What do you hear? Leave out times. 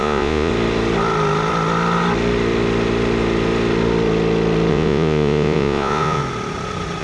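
1985 Mercury 90 hp two-stroke outboard running in gear under load, its propeller churning water.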